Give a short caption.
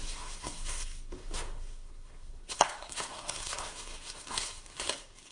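Plastic shrink-wrap being slit with a box cutter and torn off a cardboard trading-card hobby box, the film crinkling and tearing in irregular bursts with cardboard handling clicks in between.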